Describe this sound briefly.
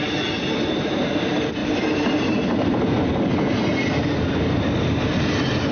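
Intermodal freight train's container well cars rolling past close by, a steady loud rumble of steel wheels on rail with clicking over the rail joints. A thin high wheel squeal comes and goes.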